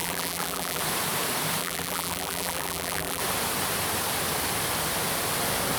茅埔坑溪, 埔里鎮桃米里 - The sound of water streams
Insects sounds, The sound of water streams
Zoom H2n MS+XY